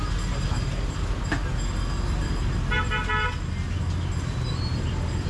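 A vehicle horn gives one short honk, about half a second long, about three seconds in, over a steady low rumble of traffic.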